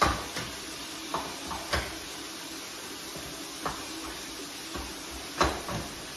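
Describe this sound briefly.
A spatula knocks and scrapes irregularly against a frying pan as food is stirred on the stove.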